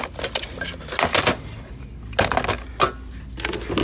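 Hands rummaging through toys on a store shelf: a string of irregular knocks, clatters and rustles as plastic toys, a plastic bucket among them, are moved and bump against each other.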